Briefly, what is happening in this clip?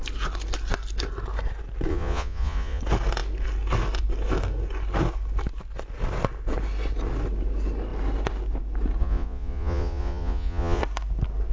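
Close-miked biting and chewing of frozen shaved ice, a steady run of many sharp, crisp crunches.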